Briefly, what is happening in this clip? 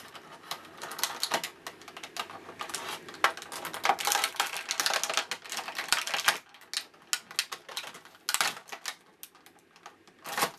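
Clear plastic toy packaging crinkling and crackling as it is handled, pulled apart and cut with scissors, in irregular stretches with short pauses.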